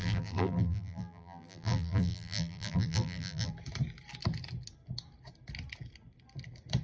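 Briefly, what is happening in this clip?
Plastic shrink wrap being peeled and crinkled off a soda-maker CO2 canister: rapid, irregular crackling and clicking.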